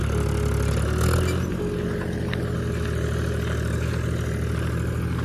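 Tractor diesel engine running steadily under load as it pulls a tined cultivator through dry soil. It swells briefly about a second in.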